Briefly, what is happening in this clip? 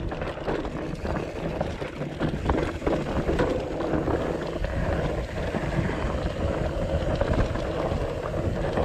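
Mountain bike riding over a rocky trail: a steady rolling rumble with frequent knocks and rattles as the tyres hit rocks.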